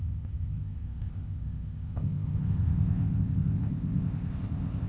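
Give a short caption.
Ford Raptor SVT's 6.2-litre V8 idling steadily just after being started on fresh oil.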